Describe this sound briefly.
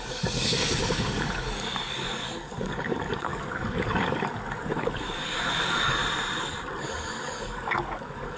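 Scuba diver's breathing through a regulator, heard underwater through a GoPro camera's housing.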